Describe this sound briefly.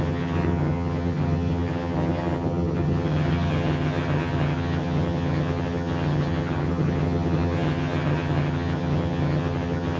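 A car's engine heard from inside the moving car, running with a steady low drone.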